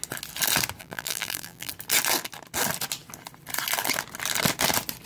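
Foil wrapper of a Topps Chrome trading card pack being torn open and crinkled by hand: a run of irregular crackles and rips.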